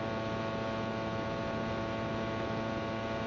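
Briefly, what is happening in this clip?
Doodlebug powered hang glider's small two-stroke engine and propeller running steadily in cruising flight, one unchanging drone.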